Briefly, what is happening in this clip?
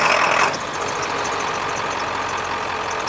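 1995 Ford F-350 tow truck's 7.3-litre Power Stroke V8 turbo diesel running.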